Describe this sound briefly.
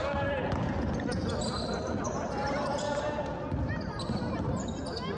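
A basketball being dribbled and bouncing on a hardwood court during live play, with players calling out to each other, in a large, near-empty gymnasium.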